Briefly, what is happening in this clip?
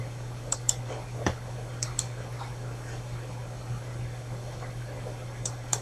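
Computer mouse clicking: a scattering of short, sharp clicks, several in quick pairs, over a faint steady low hum.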